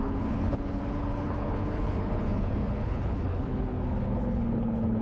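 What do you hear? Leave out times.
BMW E30's engine heard from inside the cabin under hard track driving.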